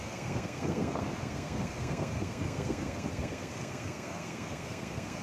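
Penna River in flood from a dam release, a large mass of water rushing steadily, with wind buffeting the microphone in irregular gusts.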